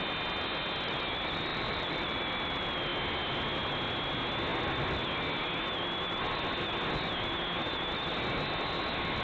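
A small drone's electric motors and propellers whining loudly and steadily, heard close up through its onboard camera. The high whine wavers in pitch as the drone manoeuvres.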